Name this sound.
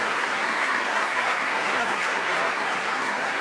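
applause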